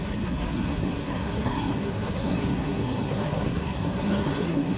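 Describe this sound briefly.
Union Pacific grain train's covered hopper cars rolling past at speed, a steady rumble of wheels on the rails.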